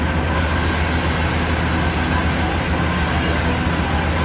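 Fire truck engine running steadily at close range, a constant low drone with a deep hum.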